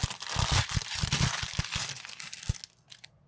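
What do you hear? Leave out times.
A cardboard toy box being opened and a plastic parts bag torn and crinkled, with paper rustling from the folded instruction leaflet, in a series of bursts.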